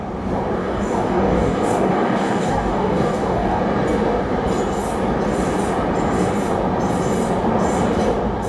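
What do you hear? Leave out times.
South Western Railway third-rail electric multiple unit passing over a level crossing.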